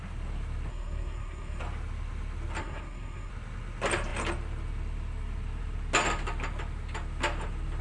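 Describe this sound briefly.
Sany mini excavator's diesel engine running steadily as the boom and bucket move, with several sharp knocks scattered through.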